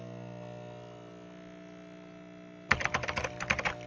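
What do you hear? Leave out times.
Home espresso machine pulling a shot: the pump's steady hum.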